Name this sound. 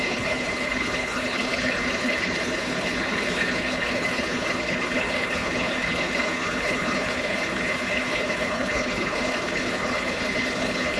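lathe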